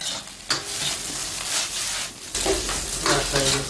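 Eggs sizzling in hot oil in a wok while a metal spatula stirs and scrapes them, with repeated short scrapes against the pan.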